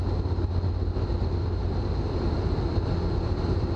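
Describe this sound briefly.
Tecnam light aircraft's engine and propeller running steadily in flight, heard inside the cabin as a constant low drone with a thin high tone and rushing air over it.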